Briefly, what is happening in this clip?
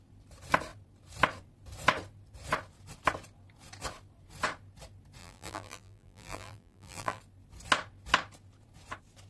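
Chef's knife chopping and shredding vegetables on a wooden cutting board.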